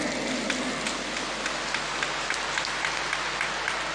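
Large audience beginning to applaud: scattered single claps over a steady crowd hum, coming more and more often toward the end.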